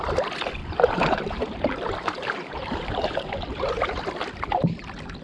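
Kayak paddle strokes: the blades dipping into the water with irregular splashing and gurgling.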